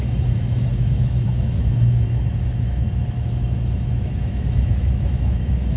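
Shinkansen bullet train running at speed, heard from inside the passenger cabin: a steady low rumble.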